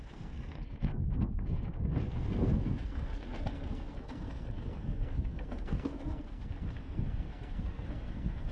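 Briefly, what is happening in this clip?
Wind buffeting the action-camera microphone over the rumble and clatter of a Trek Rail 5 electric mountain bike rolling over rough mountain ground.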